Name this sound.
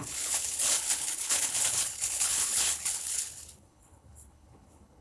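paper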